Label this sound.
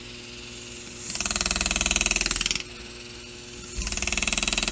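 engraving tool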